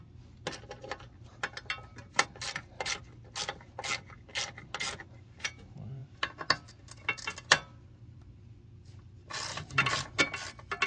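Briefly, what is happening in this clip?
Socket ratchet clicking in quick runs as it backs out the 10 mm bolts holding a mower deck's belt-guard bracket, with short pauses between runs.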